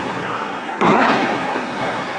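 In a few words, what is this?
fireworks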